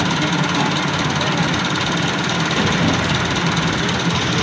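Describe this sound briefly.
An engine idling steadily, running at an even level without revving.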